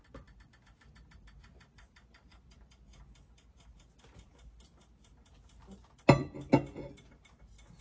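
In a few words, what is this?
heat gun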